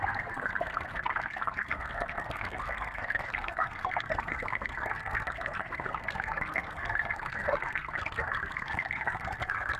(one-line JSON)
{"title": "Keifer Creek, Ballwin, Missouri, USA - Keifer Creek Hydrophone", "date": "2021-04-13 19:08:00", "description": "Hydrophone recording in a riffle of Keifer Creek.", "latitude": "38.55", "longitude": "-90.55", "altitude": "132", "timezone": "America/Chicago"}